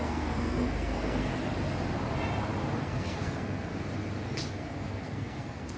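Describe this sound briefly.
Street traffic.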